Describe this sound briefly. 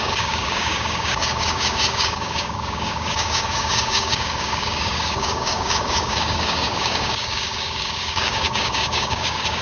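Gravity-feed airbrush spraying a first base coat of paint onto small plastic model parts: a steady hiss of air and paint that swells and eases in short pulses, over a steady hum.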